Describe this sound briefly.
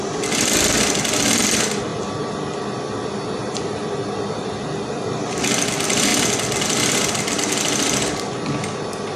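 Industrial straight-stitch sewing machine stitching in two short runs.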